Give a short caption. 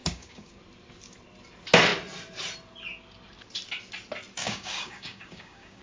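Heavy cleaver chopping a raw whole chicken on a wooden cutting board: irregular sharp knocks as the blade goes through the bird and strikes the board, a few of them hard, with quieter cutting and scraping between.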